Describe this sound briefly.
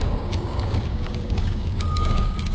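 Bicycle riding over a rough, rutted dirt and gravel road: steady wind and tyre rumble on the microphone, with frequent rattles and knocks from the bike over bumps.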